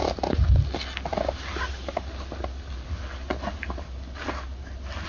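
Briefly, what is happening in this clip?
A bulldog puppy moving and chewing on a puppy pad: a run of sharp clicks.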